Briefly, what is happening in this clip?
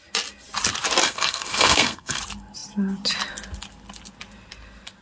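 Plastic bag crinkling and rustling as small jewellery pieces are handled.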